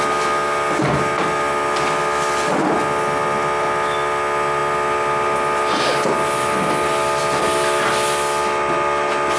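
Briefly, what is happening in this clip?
Air compressor running steadily, with scattered sharp knocks and clatters of work on a wooden frame.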